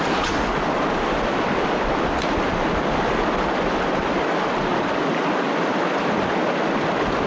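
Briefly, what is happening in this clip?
Steady rush of a fast mountain river, an even wash of water noise.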